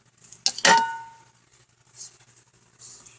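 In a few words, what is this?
knock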